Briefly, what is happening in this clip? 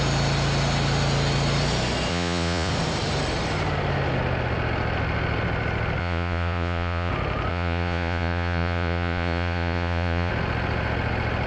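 Wood-Mizer LT40 band sawmill sawing through an ash log, its engine running steadily under load with the band blade's hiss through the wood.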